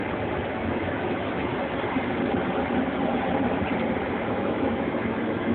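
Steady background noise with no distinct sounds standing out.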